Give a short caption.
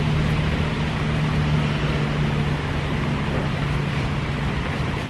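Steady hiss of rain falling.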